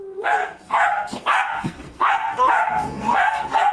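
Cavalier King Charles Spaniels play-barking in a rapid series of short, sharp barks, about two a second, while roughhousing together.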